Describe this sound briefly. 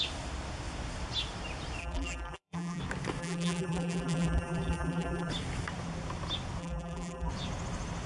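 Small birds chirping and calling over and over, with short quick trills, above a steady low rumble of wind or distant traffic, and a few sharp clicks.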